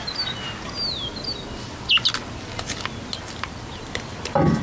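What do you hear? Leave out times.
Small birds chirping in short falling notes.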